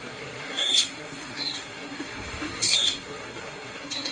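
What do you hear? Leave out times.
Alexandrine parakeets giving short harsh squawks, about five calls.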